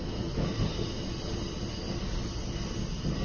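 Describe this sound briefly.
Inside a KiHa E120 diesel railcar on the move: steady engine and rail rumble.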